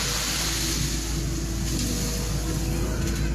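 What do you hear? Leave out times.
Excavator engine running, its hum stepping up and down in pitch, over a steady hiss.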